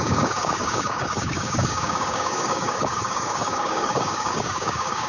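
Machinery running steadily, with scattered light clicks and knocks and one sharper click about three seconds in.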